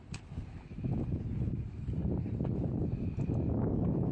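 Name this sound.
fabric cover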